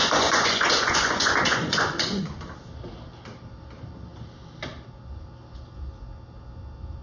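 Audience applause with distinct separate claps, dying away about two seconds in.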